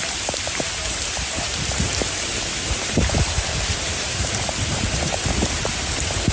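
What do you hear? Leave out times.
Heavy rain pouring steadily onto a flooded street, with a few short sharp knocks now and then.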